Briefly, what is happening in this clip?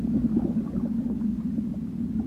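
Underwater water sound.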